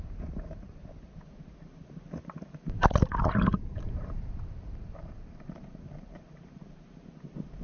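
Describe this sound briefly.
River water heard through a camera held underwater.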